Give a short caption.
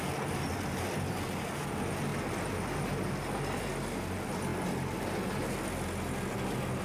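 The engine of a WWII-era DUKW amphibious 'duck' running steadily under way on the river: a constant low drone, with the rush of the churning wake thrown up behind it.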